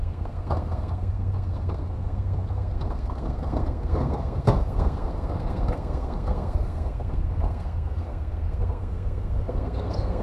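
Diesel engine of heavy earthmoving equipment running steadily, with scattered clanks and one sharp knock about four seconds in.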